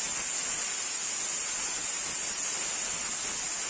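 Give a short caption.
Resanta IPR-40 40-amp inverter plasma cutter cutting a steel angle.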